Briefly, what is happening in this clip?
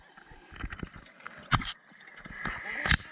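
Scuba diver breathing underwater through a regulator.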